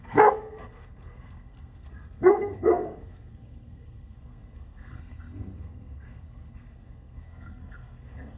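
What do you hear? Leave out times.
A dog barking in short, loud barks.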